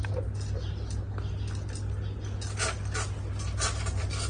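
Young Kangal dogs eating from their bowls: scattered short clicks, crunches and scrapes of chewing and licking over a steady low hum.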